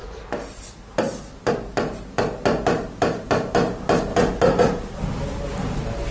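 A quick run of about fourteen short scratchy strokes, roughly three a second, like writing, stopping about four and a half seconds in and leaving faint room tone.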